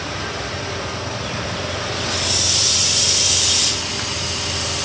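Electric passenger train standing at the platform, its steady low hum broken about two and a half seconds in by a loud burst of compressed air hissing out for about a second and a half, which then cuts off sharply.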